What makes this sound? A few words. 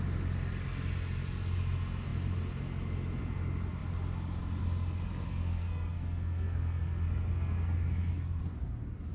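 engine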